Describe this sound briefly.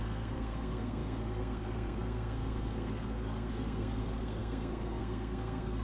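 Tractor engine running steadily at constant revs, a continuous low drone that holds its pitch, as when working a sunflower-stalk mulcher across a field.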